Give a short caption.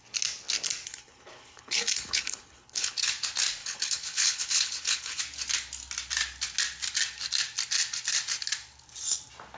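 Salt and pepper shakers being shaken.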